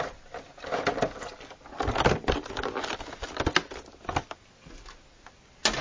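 Hands handling a clear plastic packaging tray, with irregular crinkling and clicking and light knocks against the cardboard box. A sharper click comes near the end.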